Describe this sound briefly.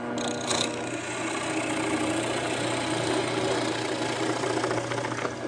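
Benchtop drill press running steadily, its bit boring through wooden knife-handle scales glued to the steel tang, throwing off wood chips.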